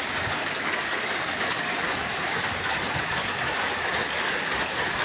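Heavy rain falling steadily: a dense, even hiss with scattered ticks of drops.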